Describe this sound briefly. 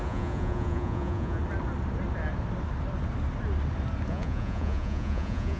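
Steady low rumble of idling police vehicles.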